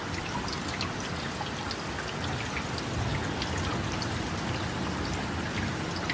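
Steady rain falling, heard as a continuous low rumbling hiss with scattered close drops ticking on hard surfaces.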